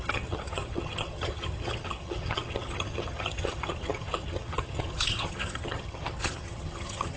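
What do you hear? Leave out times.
Close-miked eating of baked slab bacon: biting and chewing, with many short sharp clicks and mouth sounds through the whole stretch.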